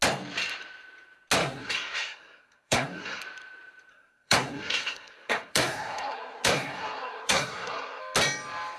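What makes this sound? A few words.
revolver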